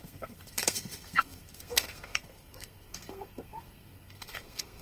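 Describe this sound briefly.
Domestic hens clucking softly, with scattered short clicks.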